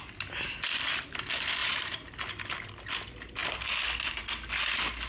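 Battery-powered TrackMaster Thomas toy engine running along plastic track, its wheels and gearbox making an uneven clicking rattle.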